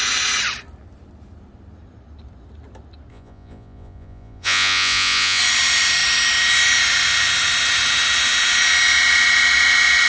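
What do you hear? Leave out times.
The 7.2-volt battery gear pump in a SprayMate Shower MAX spray gun whines steadily under the hiss of the spray.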